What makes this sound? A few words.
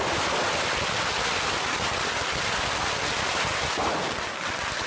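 firecracker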